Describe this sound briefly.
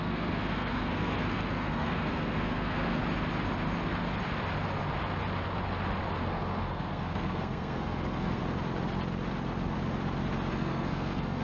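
Motorcycle engine running steadily at cruising speed, heard under heavy wind and road rush on the helmet-mounted action camera's microphone.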